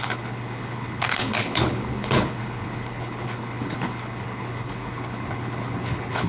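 Handling clatter of a rewound amplifier output transformer being turned over on a workbench: a short run of light clicks about a second in, then one sharp knock. A steady low hum runs underneath.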